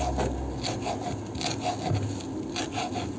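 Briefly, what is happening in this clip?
Kitchen knife chopping fresh herbs, green onions and dill, on a plastic cutting board.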